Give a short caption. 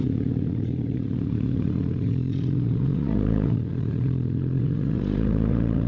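Turbocharged 2.0-litre four-cylinder of a Stage 2 VW Golf GTI Mk6, breathing through a 3-inch catless downpipe and Magnaflow cat-back exhaust.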